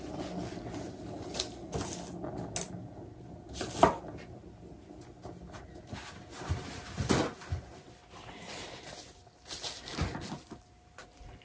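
A hand-spun turntable carrying a wet paint-pour canvas, whirring as it turns and running down, with a few knocks as it is pushed round again; the loudest knock comes about three and a half seconds in.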